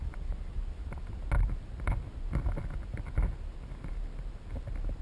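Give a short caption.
Underwater sound heard through an action camera's waterproof housing on a gravel streambed: a steady low rumble of flowing water.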